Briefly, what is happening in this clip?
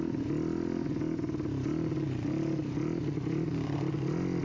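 Small single-cylinder trail motorcycle engine running under load, its revs rising and falling continually.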